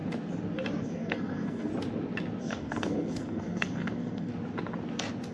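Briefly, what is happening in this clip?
Scattered light clicks and ticks of bolts being turned by hand into an ATI Super Damper's pulley ring, with metal tapping on metal at irregular intervals over a steady room hum.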